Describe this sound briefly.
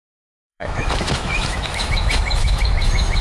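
Silence.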